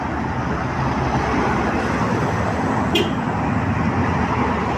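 Cars driving past close by, a steady hiss of tyres and engines from road traffic. One sharp click a little over three seconds in.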